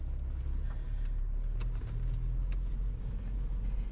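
Cabin sound of a 2013 Mini Cooper S Coupe driving, its turbocharged 1.6-litre four-cylinder running under a steady low rumble of engine and road noise. A few faint clicks can be heard in it.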